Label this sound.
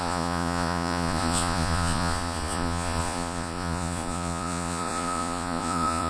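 background noise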